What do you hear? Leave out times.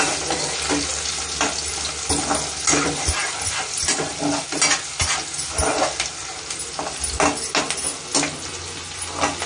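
Chopped vegetables sizzling in hot oil in a metal kadai, with frequent irregular scrapes and clacks as a spatula stirs them against the pan.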